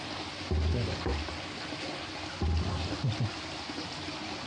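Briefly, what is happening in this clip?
Shallow stream water trickling and running over stones, a steady hiss.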